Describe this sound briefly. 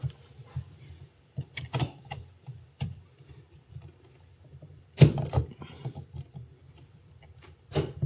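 Irregular light clicks and taps of a Vortex CTW2 torque screwdriver being hand-turned in a circuit breaker's terminal screw, tightening it to a 27 inch-pound setting.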